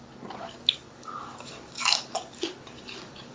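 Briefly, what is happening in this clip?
Close-miked chewing and biting of food, with many irregular wet mouth clicks and smacks.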